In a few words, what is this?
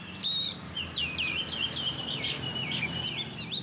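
magpie-robin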